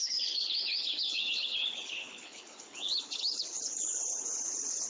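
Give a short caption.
Several birds chirping and singing in a busy chorus of quick, high calls.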